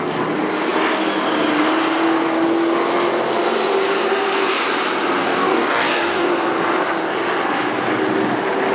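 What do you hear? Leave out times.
A pack of short-track race trucks running at racing speed around the oval, their engines' note rising and falling as they go through the turns and pass by.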